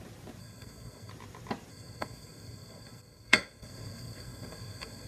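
Plastic side panel of a Yamaha FJR1300 being worked off its catch: a few light clicks, then one sharp snap about three seconds in.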